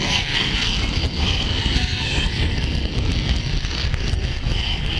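Radio-controlled off-road buggies racing, their small high-pitched motors wavering in pitch as they speed up and slow down, over heavy wind noise on the microphone.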